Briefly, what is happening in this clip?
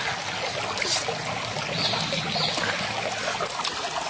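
A stream trickling steadily, with a few short high chirps now and then.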